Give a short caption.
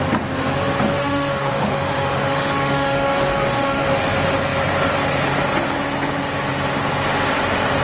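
Hyundai tracked excavator's diesel engine running steadily, with a steady whining tone over it, as it works its rotating demolition grab.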